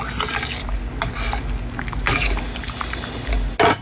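A pot of boiling water bubbling and rumbling, with a few small clicks, then a stainless steel pot lid set down on the pot with a short, loud clank near the end.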